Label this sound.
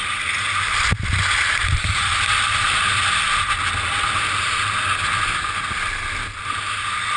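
skiing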